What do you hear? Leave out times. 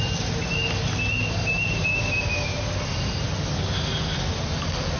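Steady high-pitched insect drone over a loud low rumble.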